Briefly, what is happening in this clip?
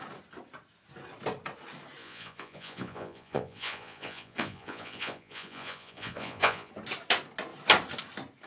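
Draw knives shaving wooden roof shingles: irregular scraping strokes of steel blade across wood, one after another at uneven gaps, a few much louder than the rest.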